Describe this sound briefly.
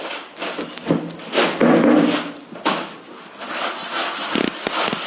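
Soapy wet clothes being scrubbed by hand against a tiled floor: irregular short, rough rubbing strokes with brief pauses.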